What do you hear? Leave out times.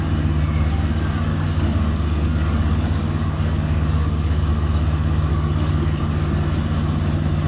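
WDP4B diesel-electric locomotive's 16-cylinder two-stroke diesel engine running steadily with a deep, even hum as the locomotive approaches.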